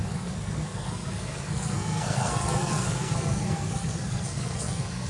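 Steady low rumble with a faint hiss above it, like a motor running, even in loudness throughout.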